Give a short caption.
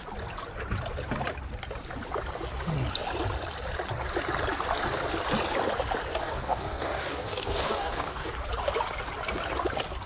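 Sea water lapping and trickling, with scattered small clicks and knocks.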